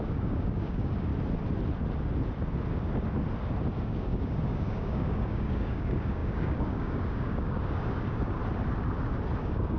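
Steady road and wind rumble from a car driving along city streets, recorded on a GoPro.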